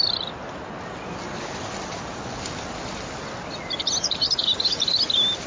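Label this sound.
birdsong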